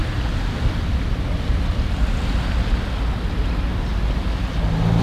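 Wind buffeting the microphone over small waves lapping on a sandy beach. Near the end a motor vehicle's engine hum comes in.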